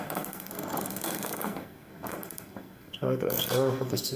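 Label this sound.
mechanical calculator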